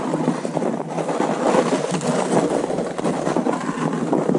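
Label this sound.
scraping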